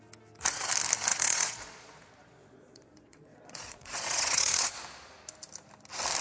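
A powered machine or tool on an electric-motor assembly line, running in three bursts of about a second each with quieter gaps between.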